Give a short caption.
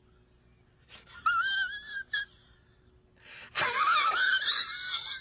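A high-pitched, wavering whine from a person's voice, in several bursts separated by short silences.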